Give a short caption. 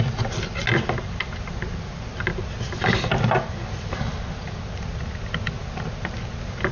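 Scattered small clicks and taps of needle-nose pliers working a fuse's wire lead and a circuit board being handled.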